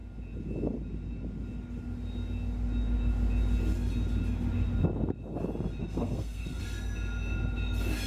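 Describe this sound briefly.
A VIA Rail passenger train passing close, led by an F40PH-2 diesel locomotive. The locomotive's engine gives a deep, steady rumble that swells as it draws near.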